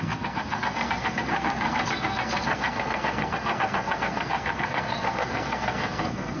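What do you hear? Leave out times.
Shantui DH17 crawler bulldozer's diesel engine working under load, with a fast, dense clatter from its steel tracks as it pushes soil.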